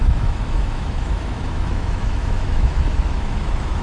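Low, uneven rumble of wind buffeting the microphone outdoors, with no distinct events.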